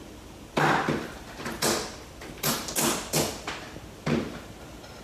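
Homemade white glue-and-borax slime being worked by hand and slapped against the tabletop: about six sharp slaps at irregular intervals, each fading quickly.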